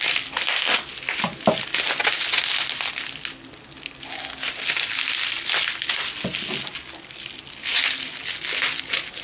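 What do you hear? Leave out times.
Bubble wrap and plastic packaging crinkling in bursts as hands unwrap a small package.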